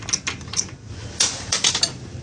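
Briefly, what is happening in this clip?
Metal clinking and scraping of a tubular spark plug spanner being fitted into the plug well of a Bajaj NS 200 engine and turned to loosen the spark plug, with many small clicks in quick runs.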